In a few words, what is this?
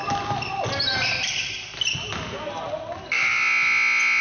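buzzer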